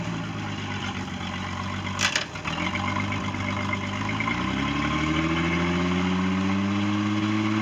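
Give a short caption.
Boat engine on an OMC Cobra sterndrive running out of the water on a flushing hose, revved up and down.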